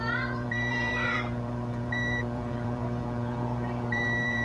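Multimeter continuity buzzer beeping as its probes touch the legs of a CRT TV's horizontal output transistor: a long beep about a second in, a short one around two seconds, and another starting near the end. The beeping shows a short across the transistor, which is judged broken. A steady low mains hum runs underneath.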